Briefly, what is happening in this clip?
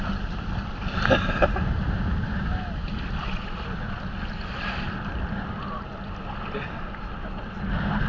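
Sea surf heard from a camera held at the waterline.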